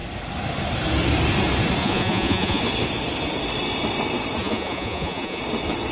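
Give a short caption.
Freight train hauled by an EF210 electric locomotive passing through a station without stopping.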